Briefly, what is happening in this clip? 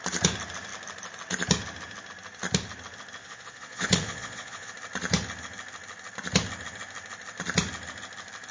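Model Witte single-cylinder stationary engine running on the bench, its flywheels spinning.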